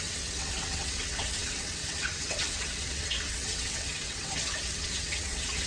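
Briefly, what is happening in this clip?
Kitchen tap running steadily into a sink while hands are washed under it, with a few small splashes along the way.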